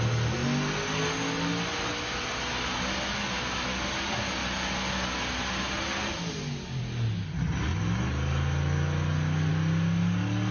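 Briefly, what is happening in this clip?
Engine of a turbocharged 3,500 hp Dodge Viper drag car revving and running, in several short clips. The pitch climbs, drops and climbs again.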